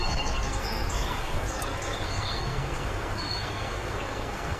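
Shallow creek water running over a rocky bed in a steady rush, with a small bird chirping in quick runs of short high notes, most densely in the first two seconds.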